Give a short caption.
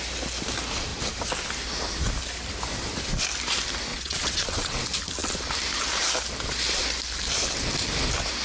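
Footsteps on dry leaf litter and brush, with rustling of vegetation as several people walk through undergrowth, the steps coming irregularly.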